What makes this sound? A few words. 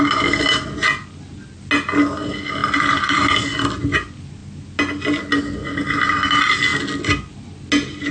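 knife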